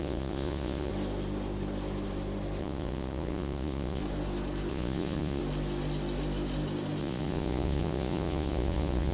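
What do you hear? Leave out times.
Electric grain crusher with a 22 kW motor running steadily while grinding grain into meal: a constant motor hum over loud grinding noise.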